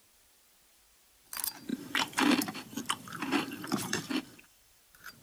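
A mouthful of crunchy cereal being chewed: a run of crunching chews that starts about one and a half seconds in and stops about a second before the end.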